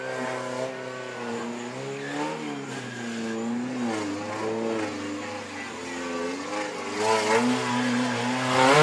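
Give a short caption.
Off-road Jeep's engine revving up and down as it churns through a mud pit.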